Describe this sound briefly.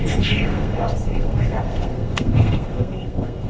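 Inside a MAN NL313F CNG city bus as it pulls away.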